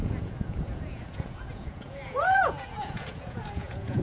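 Hooves of a cantering horse thudding on sand footing, a run of dull low beats. A little past halfway a short, high voice call rises and falls over it.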